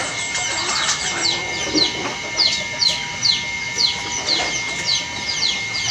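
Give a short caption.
A chicken chick peeping over and over.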